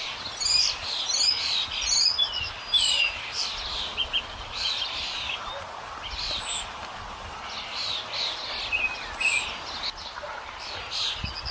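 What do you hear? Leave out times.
Several wild birds singing in woodland, with overlapping whistled songs, trills and chirps.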